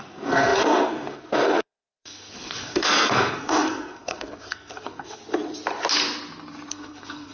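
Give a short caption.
Power cord being pulled out of the cord reel of a Dirt Devil DD7014 Popster canister vacuum cleaner in repeated pulls.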